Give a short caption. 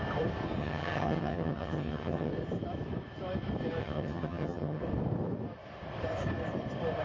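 Airbus A300 B2's turbofan engines running at taxi power: a steady rush of jet noise with a high, even engine whine over it.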